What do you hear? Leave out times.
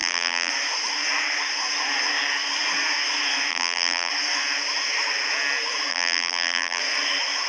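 Dense night chorus of many frogs calling at once, short calls overlapping without a break, over a steady high-pitched drone.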